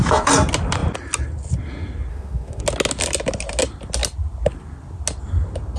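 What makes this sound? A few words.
handling noise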